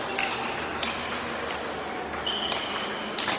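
A table tennis rally: the ball is struck by the paddles and bounces on the table, about six sharp clicks in even succession, some with a brief ringing ping, in the echo of a large hall.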